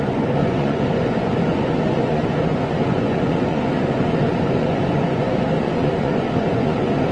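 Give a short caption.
Sharp FU-T51CX air purifier.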